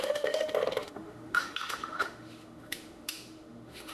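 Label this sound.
blender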